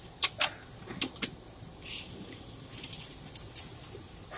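Irregular sharp taps and clicks on the car's body and glass, heard from inside the cabin as an automatic car wash's brushes and water spray strike the car, over a steady low rumble.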